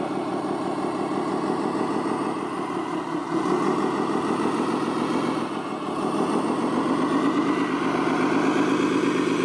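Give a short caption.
Radio-controlled model construction machines (wheel loader, dump truck, excavator) working, their engine sound steady but rising and falling in pitch as they move.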